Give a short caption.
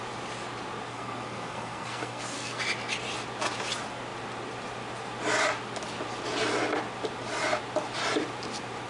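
A sheet of paper being folded and creased by hand.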